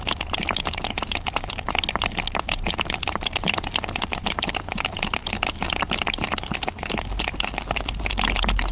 Endemic spider crabs after local experienced fisherman caught them by hand and self made archaic tools.
∞Thank you Û∞
Pontevedra, Galicia / Galiza, España, 4 December 2015